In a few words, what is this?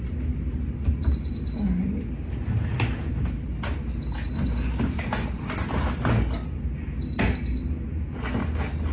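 heat press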